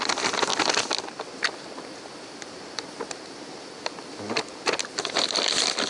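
Plastic zip-top bags crinkling and rustling as they are handled and opened, in two spells: through the first second or so, and again from about four and a half seconds in, with a few light ticks between.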